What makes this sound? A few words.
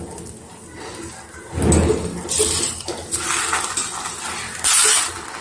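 kitchen utensils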